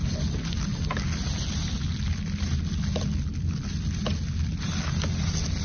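Steady low room hum, with a few faint, sharp clicks from gloved hands and tools handling the dissected eye on the tray.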